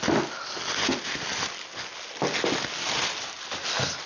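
Bubble wrap and plastic packaging crinkling and rustling as a pickleball paddle is unwrapped by hand, with several sharper crackles; the loudest comes about a quarter second in.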